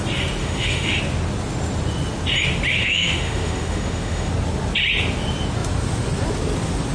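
Birds chirping in several short bursts, loudest about two and a half and four and a half seconds in, over a steady low background rumble.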